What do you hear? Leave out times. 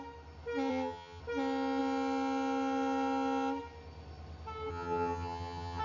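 Indian Railways locomotive horn sounding two sequences of two short blasts and one long blast.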